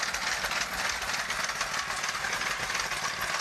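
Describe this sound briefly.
Petrol tamping rammer (jumping-jack compactor) running and pounding gravel fill in rapid, steady strokes. The machine is not working normally and is not compacting as well as it should.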